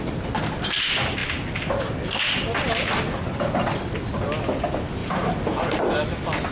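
Break-off shot in English eight-ball pool: a loud, sharp crack about a second in as the cue ball smashes into the racked reds and yellows. It is followed by a second crack and scattered clicks as the balls hit each other and the cushions while the pack spreads.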